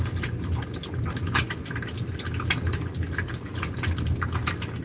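Egg frying in hot oil in a pan on a gas stove: a steady sizzle with sharp, irregular crackles and pops, a few each second.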